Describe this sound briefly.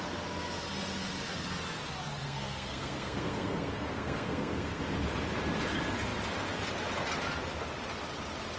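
Large diesel mining machines running: a loaded Komatsu haul truck and a Komatsu WA600 wheel loader working, with the engine note shifting up and down.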